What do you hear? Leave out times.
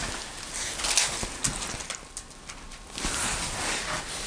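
Rustling handling noise on a handheld camera's microphone, with scattered clicks and knocks from steps on a debris-strewn floor.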